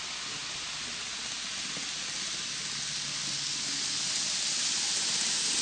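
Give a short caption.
N gauge model train (Micro Ace Keikyu 2100 series, 12 cars) running on its track.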